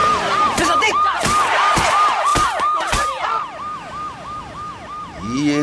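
Police siren sounding rapid wails that each fall in pitch, about three a second, growing quieter after the middle. About five sharp bangs land in the first half.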